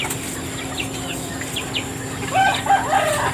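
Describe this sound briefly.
Chickens clucking and calling in their pens.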